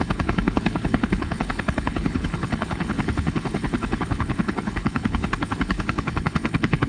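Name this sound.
helicopter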